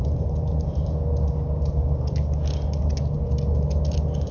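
Steady low industrial roar from a metal-casting plant's equipment, with a thin tone above it that comes and goes; the uploader puts this engine-like roar and its screaming harmonics down to failing equipment.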